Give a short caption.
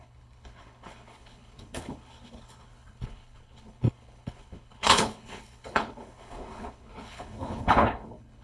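Paper being handled and laid on a wooden drawing board: scattered knocks and rustles.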